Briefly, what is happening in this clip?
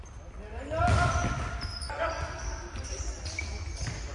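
A futsal ball kicked and bouncing on a hard sports-hall floor: a few sharp thuds, with players' short shouts and calls in between.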